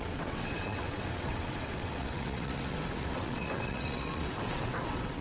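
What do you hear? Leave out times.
Track-maintenance train of rail-mounted work machines on flat wagons rolling past, with a steady rumble of wheels on rails.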